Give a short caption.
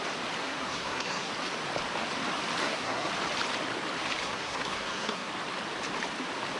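Steady rush of a waterfall and the rocky stream below it, a constant hiss of falling and running water.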